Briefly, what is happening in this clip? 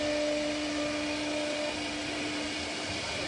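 CNC router spindle routing grooves into a wooden door panel: a steady whine over the hiss of the bit cutting the wood.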